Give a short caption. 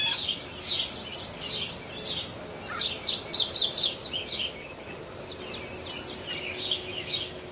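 Woodland ambience: a steady, high insect drone underneath, with birds calling in several bouts of quick repeated chirps.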